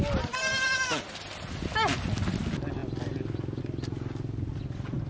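Goats in a passing herd bleating: two short calls, the first arching up and down and the second falling, with a brief low rumble just before them. A steady low hum runs through the second half.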